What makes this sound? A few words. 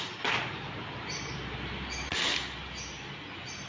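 airsoft pistol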